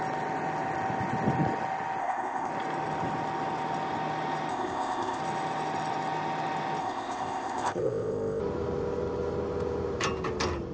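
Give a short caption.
New Holland skid steer running, its Danuser hydraulic auger drive spinning a wire-rolling spindle that winds up old barbed wire, with a steady whine.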